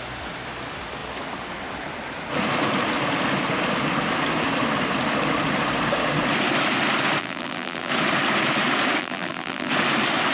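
Forest stream rushing over rocks in small cascades, a steady hiss of water that jumps suddenly louder twice, about a quarter of the way in and again a little past halfway.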